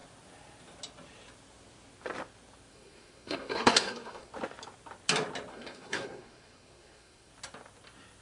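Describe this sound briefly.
A cordless driver run in short bursts on dryer sheet metal, with the metal panel and the drive motor assembly clanking and scraping as they are worked apart.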